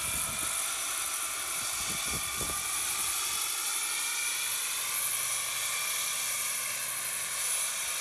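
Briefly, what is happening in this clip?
Small gas-turbine engine of a radio-controlled Airbus EC135 scale helicopter whining steadily in flight, together with the whir of its rotor.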